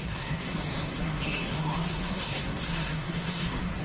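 Clear plastic wrapping crinkling and rustling in the hands as a small part is unwrapped, over a steady low hum.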